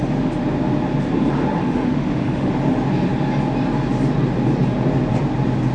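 Helsinki metro train heard from inside the carriage while running at speed: a steady rumble of wheels and running gear with an even low hum.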